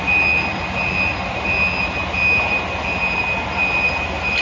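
Double-decker coach's diesel engine running as the bus pulls forward and turns, with a high beep repeating about every two-thirds of a second.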